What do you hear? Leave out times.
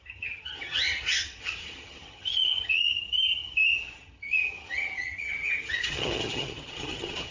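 Pet cockatiels chirping and whistling.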